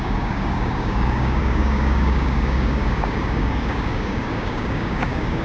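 City road traffic: a steady rumble of passing cars and scooters, swelling a little about a second in.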